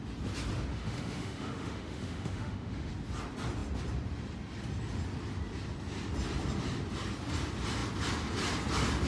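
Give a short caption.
Double-stack intermodal freight train rolling past at close range.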